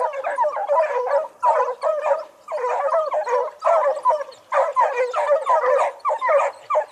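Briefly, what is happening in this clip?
A pack of zorrero hunting hounds baying in full cry on a chase, many voices overlapping.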